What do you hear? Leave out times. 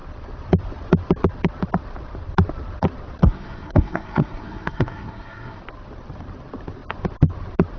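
Large raindrops striking the camera housing near the microphone.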